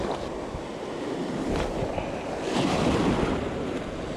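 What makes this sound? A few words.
surf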